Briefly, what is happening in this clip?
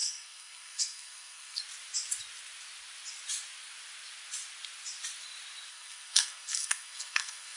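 Sooty babbler calling.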